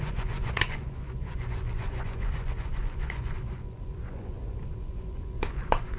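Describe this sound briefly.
Block of bondon fishing-bait dough being grated on a flat stainless-steel hand grater.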